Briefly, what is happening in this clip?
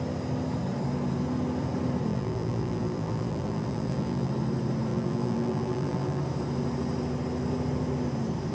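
Coach bus engine droning with tyre and road noise, heard inside the passenger cabin while cruising on a highway. The engine note shifts slightly a couple of times.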